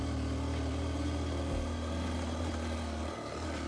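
Motorcycle engine running steadily at low speed, its note dipping briefly about three seconds in.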